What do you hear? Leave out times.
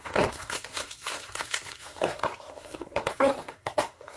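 Handling noise of a torque wrench being laid into its moulded plastic case and the case being shut: a run of knocks and clicks of metal and plastic, with paper and plastic rustling between them.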